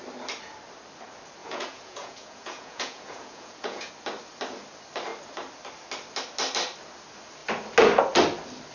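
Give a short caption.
Chopped food being scraped off a plastic cutting board into a frying pan: irregular taps and knocks of the board and hand against the pan.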